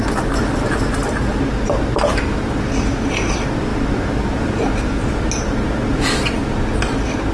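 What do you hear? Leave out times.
A metal fork stirring batter in a mug, faint, with a few light clicks of the fork against the mug's side scattered through.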